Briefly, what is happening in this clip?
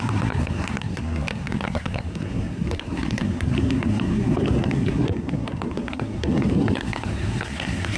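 Heavy rain falling on wet pavement, with many drops striking close to the microphone as sharp, irregular ticks.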